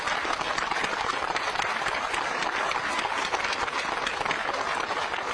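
A crowd applauding: many hands clapping steadily.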